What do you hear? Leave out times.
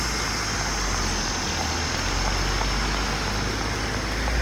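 Low rumble of wind on the microphone, swelling and easing, over a faint steady high-pitched hum.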